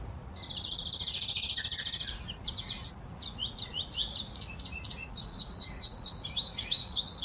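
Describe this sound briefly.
Small songbirds calling over and over: runs of rapid high chips and trills.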